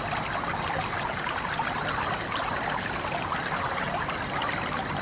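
Steady trickling running water, like a small stream, with many light drips and ticks throughout.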